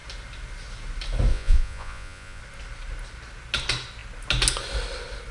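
A few faint computer clicks over quiet room tone, with a soft low thump in the first half and two sharper clicks later, less than a second apart.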